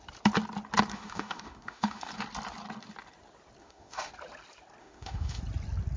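Crabs being shaken out of a round net crab trap into a plastic bucket: a run of sharp knocks and rattles as they drop in and the trap hits the bucket, with one more knock a little later. Near the end a low rumble comes in.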